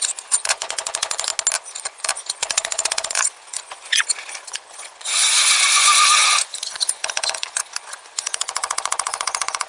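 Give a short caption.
Hand tools working a hot steel blade: rapid runs of light metal-on-metal taps.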